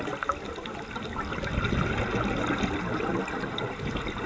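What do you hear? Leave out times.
Scuba diver breathing through a regulator underwater, about four breaths: each a short high hiss of the inhale.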